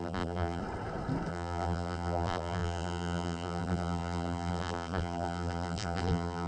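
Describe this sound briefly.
Scuba regulator breathing heard underwater.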